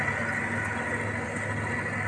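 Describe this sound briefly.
Bizon Z056 combine harvester's six-cylinder diesel engine running steadily.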